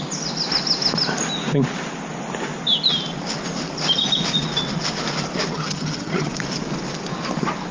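Small songbirds singing and calling in woodland: quick trilled phrases early on and chirps around the middle, over faint rustling steps in dry leaf litter, with one short, loud thud about one and a half seconds in.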